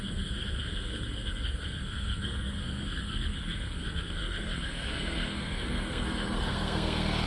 霄裡路160巷, Bade Dist., Taoyuan City - Night in the rice fields
Night in the rice fields, traffic sound, The frog sound, The plane flew through
Taoyuan City, Taiwan, August 2017